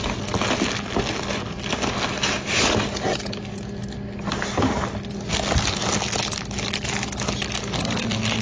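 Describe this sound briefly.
Cardboard box being opened and plastic packaging crinkling and rustling as it is handled.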